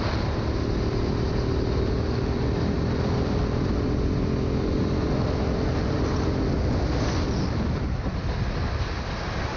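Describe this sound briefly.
Go-kart engine running hard, heard from on board the Sodi kart, over a heavy rushing noise. The engine pitch rises and falls several times as the kart accelerates down straights and slows for corners.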